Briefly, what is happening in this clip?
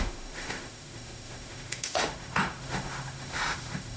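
Irregular clinks, knocks and scrapes of a dish and utensil being handled, with rustling, as cat food is dished up.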